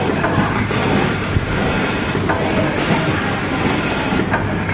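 Automatic servo screwdriver machine running as it drives screws into a heat sink: a steady mechanical whir over a low hum, with a few sharp clicks at irregular intervals.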